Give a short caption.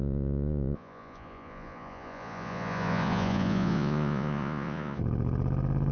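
BMW M850i's 4.4-litre twin-turbo V8 engine running under load, edited from several driving shots.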